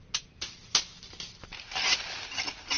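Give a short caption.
Salak palm fronds being cut off with a blade and pulled from the clump: irregular sharp cracks and crunches in clusters, with rustling of dry, spiny leaves.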